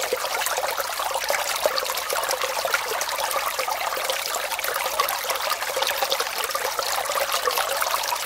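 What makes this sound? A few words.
water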